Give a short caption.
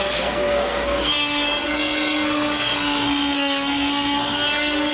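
Vacuum cleaner with a hose and floor wand running with a steady whine, sucking up drywall debris from a concrete floor.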